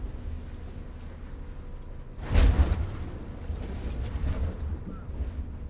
lipari, harbour - hollow pier
harbour area, water swasing in hollow pier